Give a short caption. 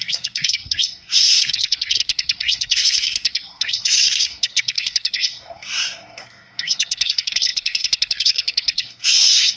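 Bar-winged prinia (ciblek) singing in bouts of fast rattling trills of high notes.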